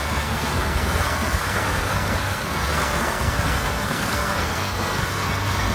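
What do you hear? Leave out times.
Geothermal mud spring churning and sloshing in its steaming cavern: a steady watery wash with a low rumble underneath.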